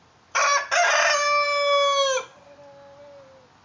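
A rooster crowing once: a short first note, then a long held note that drops in pitch at the end and trails off faintly.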